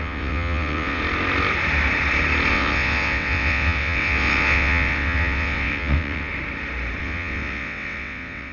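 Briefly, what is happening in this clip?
Suzuki DR-Z single-cylinder motorcycle engine and wind rush, heard from a helmet-mounted camera while riding in traffic.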